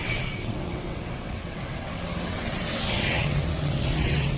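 Road traffic: motor vehicles passing on the road, swelling to their loudest about three seconds in and again shortly before the end, over a steady low rumble.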